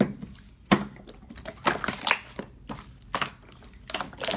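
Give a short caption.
Translucent slime being stretched, pressed and folded by hand, giving irregular clusters of sticky crackling clicks.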